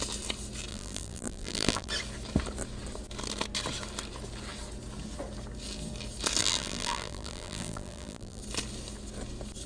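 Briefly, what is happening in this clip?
Fingers crushing glitter-coated gym chalk and pressing into packed cornstarch: a run of irregular crunches and squeaky crackles, over a steady low hum.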